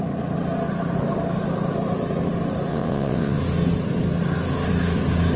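Vibratory plate compactor's small petrol engine running steadily, a low drone that grows a little louder toward the end.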